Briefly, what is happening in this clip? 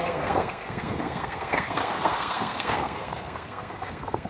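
Small sea waves washing and splashing against the shore rocks, with wind buffeting the microphone.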